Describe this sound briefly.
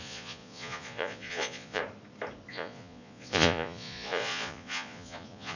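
Hands fitting a plastic weatherproof end plug onto a microinverter's AC cable connector.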